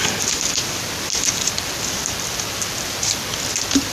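A few faint scattered clicks and light rustling from multimeter test leads, alligator clips and small diodes being handled on a plastic-covered surface. The sharpest click comes just under a second in.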